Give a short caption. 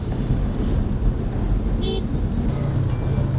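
Busy city street ambience.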